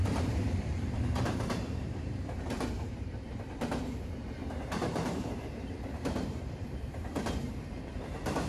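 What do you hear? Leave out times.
Railroad cars rolling along the track.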